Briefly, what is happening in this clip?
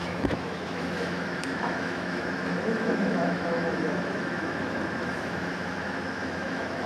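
Steady background hum and hiss.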